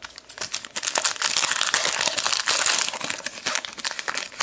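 Foil wrapper of a Panini Illusions football card pack being handled and opened by hand: a dense run of crinkling and crackling, loudest in the middle, stopping abruptly near the end.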